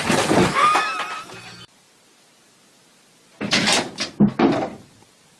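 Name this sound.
thumps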